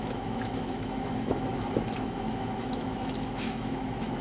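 Pieces of raw pork dropped by hand into a large stainless-steel pot of boiling hominy, making a few soft plops and splashes over the steady sound of the pot boiling.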